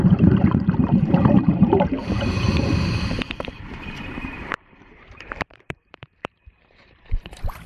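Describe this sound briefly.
Underwater bubbling from a scuba diver's exhaled breath under lake ice.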